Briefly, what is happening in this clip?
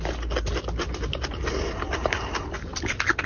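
Close-miked eating of chicken skin curry and rice by hand: wet chewing and lip smacks with many short sharp clicks, and the squish of fingers squeezing rice into the curry.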